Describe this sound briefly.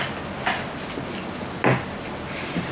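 Wooden knitting needles clicking against each other as stitches are knitted off one needle onto the other: a few scattered, irregular clicks.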